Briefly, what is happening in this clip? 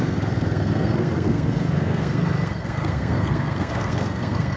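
Motorcycle engine running steadily on a rough dirt track, with ride noise over it.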